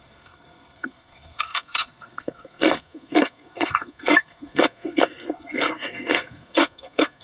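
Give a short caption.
Long acrylic fingernails tapping and scratching on a raw carrot and cucumber: a run of sharp, irregular clicks and taps.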